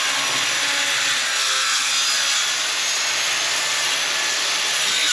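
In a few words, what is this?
circular saw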